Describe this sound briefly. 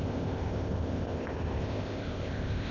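Yamaha 115 outboard motor running steadily at slow trolling speed, a low even drone, with the rush of the boat's wake.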